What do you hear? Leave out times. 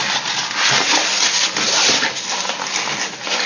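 Packaging crinkling and clicking as a Pokémon collector's coin is worked out of it.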